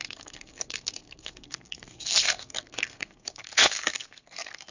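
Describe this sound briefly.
Foil trading-card pack wrapper crinkling and tearing as it is pulled open by hand.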